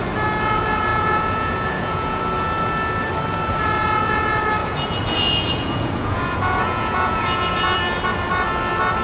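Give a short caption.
Road traffic heard from inside a car, with long, steady horn tones at several pitches sounding over the rumble.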